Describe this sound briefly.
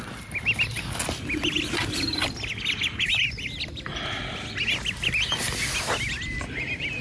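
Ducklings peeping in quick clusters of short high calls, again and again, faintly. A few light clicks and scrapes come from a spade turning soil.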